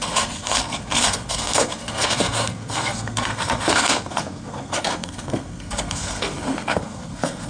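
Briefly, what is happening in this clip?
Folded cardstock dials of an origami combination lock being turned by hand: a run of dry paper clicks, scrapes and rustles.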